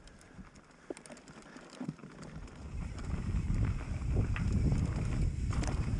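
Whyte T130C-RS mountain bike riding a dirt trail, its tyres rolling with scattered clicks and rattles from the bike. From about two and a half seconds in, a loud low rumble of wind buffeting the microphone and tyre noise builds as the speed picks up.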